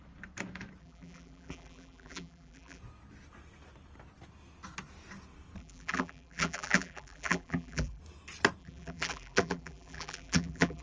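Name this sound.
portlight latch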